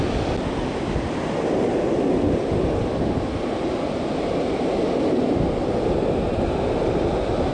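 Ocean surf breaking and washing up the beach in a steady rush of water, with wind buffeting the microphone.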